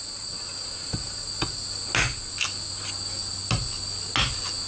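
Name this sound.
hand saw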